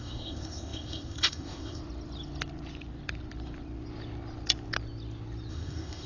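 Outdoor pond-side ambience: a steady low hum with faint bird chirps, broken by a few sharp clicks, the loudest about one and a half seconds in and again near five seconds, as a small bass is unhooked and handled.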